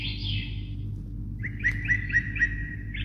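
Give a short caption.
Birds chirping and trilling in quick runs of short calls.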